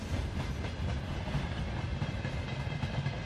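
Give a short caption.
Freight train's open gondola wagons rolling past: wheels clattering over rail joints with a steady rumble, and brief high wheel squeals now and then.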